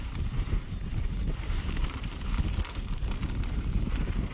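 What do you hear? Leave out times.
Wind buffeting the microphone of a camera on a mountain bike riding fast down a dirt singletrack, over the rumble and rattle of the bike and tyres on the rough trail.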